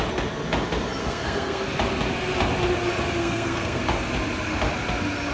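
Tokyu Oimachi Line electric train passing over a level crossing, its wheels knocking in irregular clacks over the rail joints, with a low hum that slowly falls in pitch. A hiss starts near the end.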